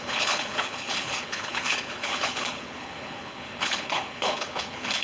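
Small metal acorn nuts clicking and rattling as they are handled, in several short bursts of light taps.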